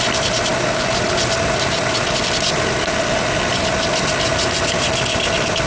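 Small paintbrush dabbing and scratching metallic paint onto a paper art-journal page: faint, irregular light scratches, with a steady faint hum beneath.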